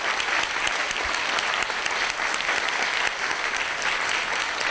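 Audience applauding steadily, a dense patter of many hands clapping at once.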